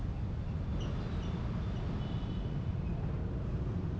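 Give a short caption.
Ride noise from a Honda Forza 250 scooter moving slowly through city traffic.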